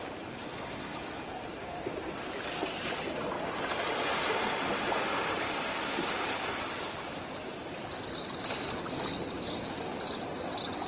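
Small sea waves washing on a shallow sandy shore, a steady rush that swells for a few seconds midway. From about eight seconds in, a high, thin, sustained note joins above the water sound.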